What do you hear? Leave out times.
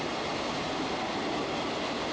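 EF210 electric locomotive hauling a long container freight train passing at speed: a loud, steady rumble and rattle of wagon wheels on the rails.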